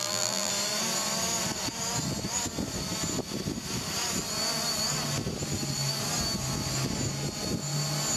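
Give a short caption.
DJI Mavic Pro quadcopter's propellers whining steadily as it flies and hovers close by.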